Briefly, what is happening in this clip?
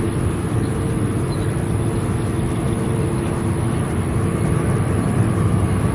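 Jet airliner engines running, a steady rushing noise with a low hum.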